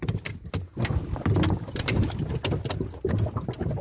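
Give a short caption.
Irregular clicks and knocks of fish and fishing tackle being handled in an inflatable boat, over a low rumble.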